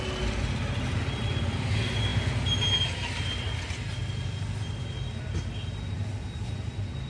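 Auto-rickshaw's single-cylinder engine running steadily while it drives through traffic, heard from inside the open cab as a low rumble with road and traffic noise. Faint high tones come and go in the middle.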